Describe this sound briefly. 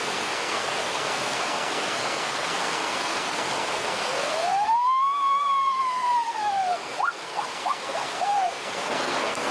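Water rushing steadily over rocks in a small cascading stream.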